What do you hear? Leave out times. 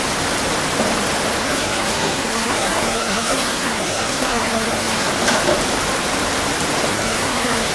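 Steady rain falling, an even hiss with a few louder drops standing out now and then.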